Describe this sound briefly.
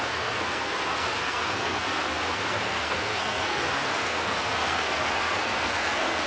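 Hot-spring stream rushing over rocks in a small cascade.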